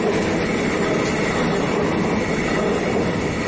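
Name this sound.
train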